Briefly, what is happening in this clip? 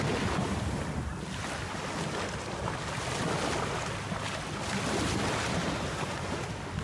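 Surf washing onto the beach with wind buffeting the microphone.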